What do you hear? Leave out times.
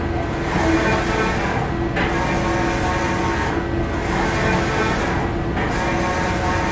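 Print-head carriage of an EXILE Spyder II direct-to-screen printer shuttling across the screen in unidirectional print mode.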